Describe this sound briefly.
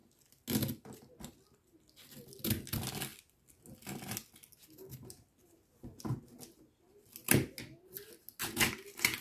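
Craft knife blade cutting along the inside hinge of a hardback book, slicing through paper and glue to free the text block from the cover, in a series of short, irregular strokes.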